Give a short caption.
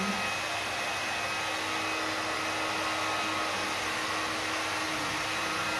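Steady whir of a small electric blower motor, with a constant hum running unchanged throughout.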